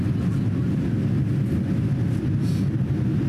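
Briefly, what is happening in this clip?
Cabin noise inside a Boeing 787-9 airliner in the climb after takeoff: engines and airflow make a steady low roar.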